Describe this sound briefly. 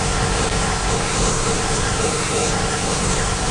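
Steady electrical hum and hiss on the recording.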